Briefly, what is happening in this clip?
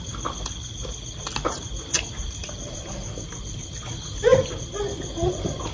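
Crickets chirping steadily at night, a continuous high-pitched pulsing trill. Scattered soft clicks and mouth sounds of someone eating by hand run over it.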